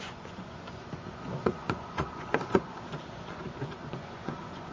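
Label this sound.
mounting bracket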